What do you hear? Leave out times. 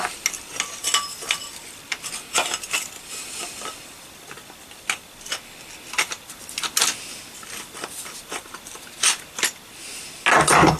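Metal parts being handled on a workbench: scattered light clinks and taps as the removed motor end cover is turned over in the hands.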